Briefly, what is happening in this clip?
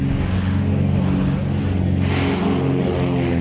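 Let L-200 Morava light twin taking off, its two six-cylinder piston engines and propellers at full power.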